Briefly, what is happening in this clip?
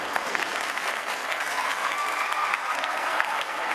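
Crowd applauding, a dense run of claps.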